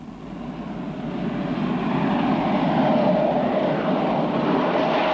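Jet aircraft engine noise, a Hawker Hunter's, swelling up over about the first two seconds and then holding steady as a dense rushing noise with a steady hum running through it.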